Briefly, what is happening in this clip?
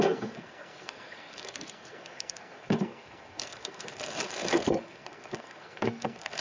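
Plastic food packaging crinkling and rustling.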